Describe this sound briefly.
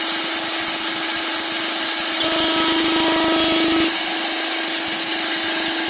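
Three-head CNC wood lathe carving flutes along turned wooden balusters.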